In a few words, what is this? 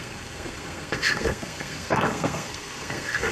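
kitchen handling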